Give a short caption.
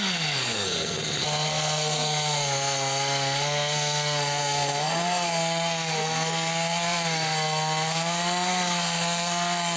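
STIHL petrol chainsaw cutting into a tree trunk.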